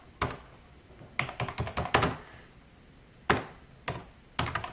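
Computer keyboard typing in short, uneven bursts of keystrokes with pauses between.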